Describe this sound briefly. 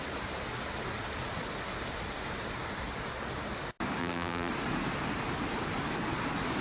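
Steady rush of a rocky mountain river pouring over boulders in a small cascade.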